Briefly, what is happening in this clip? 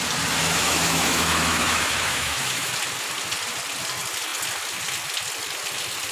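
Heavy rain falling steadily on a street, a constant hiss. Motorbikes pass on the wet road several times, each passing swelling up and fading away with engine and tyre hiss on the wet surface.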